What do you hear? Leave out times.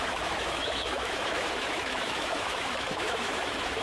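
Running river water, a steady rushing and trickling that goes on without a break.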